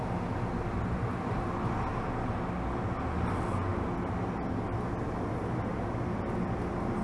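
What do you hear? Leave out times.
MTR M-train EMU under way, heard from inside the car: a steady rumble of wheels on rail under a traction-motor hum.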